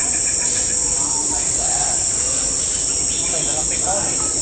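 Insects droning steadily at a high pitch, with faint voices in the background.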